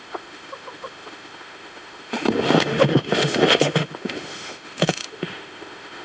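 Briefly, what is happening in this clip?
Chickens clucking softly.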